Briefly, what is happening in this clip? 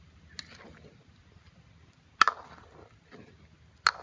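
Ladle knocking against the side of a metal wok while stirring cassava pieces in boiling water: five sharp clinks.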